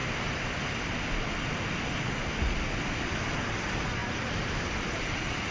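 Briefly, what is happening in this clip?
Waterfall rushing and splashing onto rock right beside the microphone, a loud steady roar of falling water.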